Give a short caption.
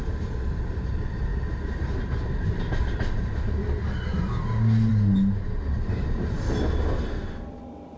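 SJ passenger train rolling along the track, heard from inside the carriage.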